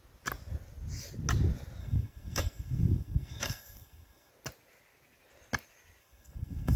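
Repeated blows of a hand tool at work, sharp knocks about once a second mixed with duller low thuds, dropping almost to silence for about two seconds past the middle before the thuds resume.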